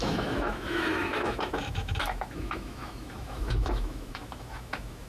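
Handling noise from a microphone and its stand mount being gripped and adjusted: irregular light clicks and knocks, with a dull thump about three and a half seconds in, growing sparser toward the end.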